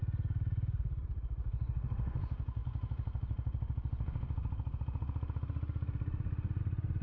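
Honda CB350RS's single-cylinder engine running as the motorcycle is ridden, heard from on the bike. The engine note eases off briefly about half a second in, then carries on steadily.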